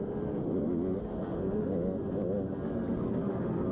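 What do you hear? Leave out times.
Motorcycle engine of an orange dirt bike heard from the rider's seat, running under load through the gears. Its pitch climbs and falls with the throttle and drops sharply a few times at gear changes. Wind rush on the microphone runs under it.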